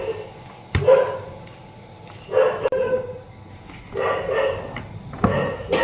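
A dog barking over and over, a bark every second or so, with a sharp click about a second in.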